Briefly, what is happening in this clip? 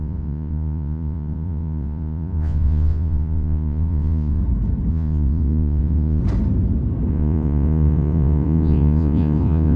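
Cabin noise of a Boeing 737-800 on the landing rollout and taxi.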